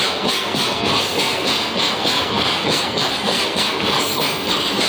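Loaded freight wagons rolling past at speed: steel wheels clattering rhythmically over rail joints over a steady hiss of wheels on rail.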